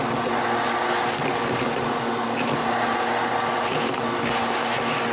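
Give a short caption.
Vacuum cleaner running steadily with a high whine, its hose and crevice tool sucking loose debris off a dust tray.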